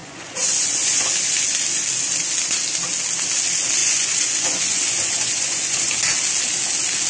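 Grated beetroot and chopped beans sizzling in hot oil with mustard seeds and chillies in a non-stick frying pan, stirred with a wooden spatula. The steady sizzle starts about half a second in, with a few faint clicks of the stirring.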